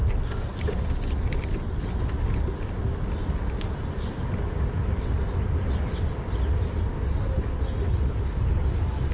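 Riding noise from a bicycle-mounted action camera: steady low wind rumble on the microphone with tyre and road noise, and scattered light clicks and rattles, most of them in the first few seconds.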